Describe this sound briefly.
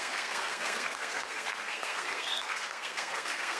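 Audience applauding steadily after a sung ballad, with a few short whistles rising and falling over the clapping.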